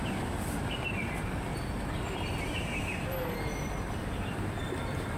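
Steady city street ambience: a low hum of road traffic, with a few faint bird chirps between about a half and three seconds in.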